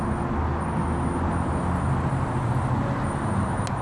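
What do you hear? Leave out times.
Steady low rumble of outdoor background noise.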